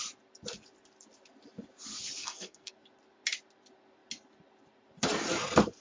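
A cardboard shipping box being cut and pulled open: short scraping and tearing sounds of tape and cardboard, with a longer, louder rip near the end.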